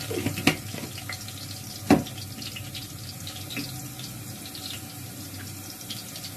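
Sliced onions sizzling and crackling in hot oil in a pot, a steady hiss scattered with small pops. There are two sharp knocks about half a second in and about two seconds in, the second one the loudest.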